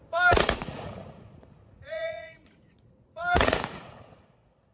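Rifle volleys of a ceremonial firing party: two volleys about three seconds apart, each fired on a shouted command, with a short echo after each.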